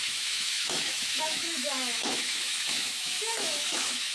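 Chopped cabbage, tomato and green chilli sizzling as they are stir-fried in a metal kadhai. A slotted metal spatula scrapes the pan and knocks against it about three times, the sharpest knock about two seconds in.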